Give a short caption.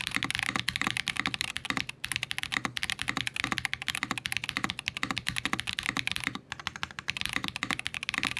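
Fast touch-typing on a KBDFans Tofu60 2.0 60% mechanical keyboard in gasket mount with Built by Nim switches: a rapid, dense stream of key clacks with a slightly hollow sound.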